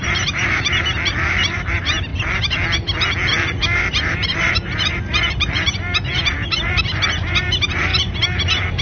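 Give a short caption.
A flock of waterfowl, geese among them, honking and calling continuously in many short, overlapping calls.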